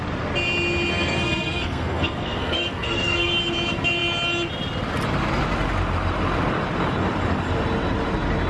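Street traffic with engines rumbling, and a vehicle horn sounding twice: a blast of about a second starting near half a second in, then a longer one of nearly two seconds.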